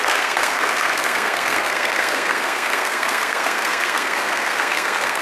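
Audience applauding, starting a moment in and holding steady.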